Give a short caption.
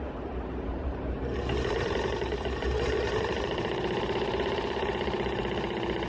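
Vintage Eversew Universal sewing machine (a Singer 15 clone) stitching fabric under its electric motor.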